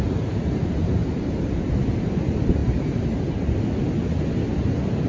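Ocean surf on a beach with wind buffeting the microphone: a steady low rumble that holds even, with no single wave crash standing out.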